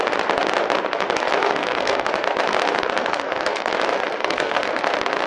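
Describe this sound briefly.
A long string of firecrackers crackling without pause, a dense rattle of small sharp bangs that keeps an even level throughout, with stadium crowd noise under it.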